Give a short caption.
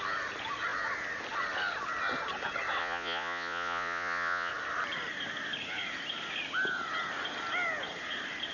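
A flock of birds calling at once, a dense chatter of many short, overlapping calls.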